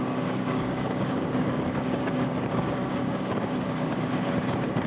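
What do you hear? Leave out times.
Towboat engine pulling a barefoot water skier.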